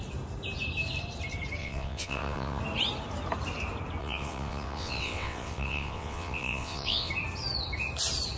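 Small songbirds chirping, many short downward-sliding calls that come more often in the second half, over a steady low rumble of background noise. A single sharp click sounds late on.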